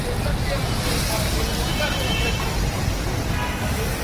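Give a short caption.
Liver frying in hot oil on a large flat tawa: a steady sizzle, with sharp clicks of a metal spatula striking and scraping the pan.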